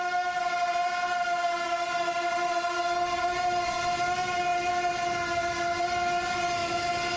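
Wingsland S6 pocket quadcopter hovering close by, its propellers giving a loud, steady, high-pitched whine.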